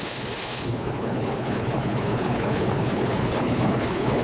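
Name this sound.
spray gun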